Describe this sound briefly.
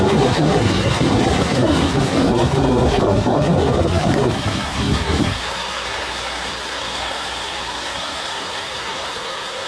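Steady hum of a Scania R440 truck's diesel engine idling.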